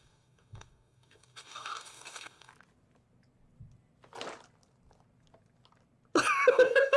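Soft crinkling and rustling of a thin paper gift bag being handled and opened. Near the end, a woman breaks into a loud burst of excited laughter.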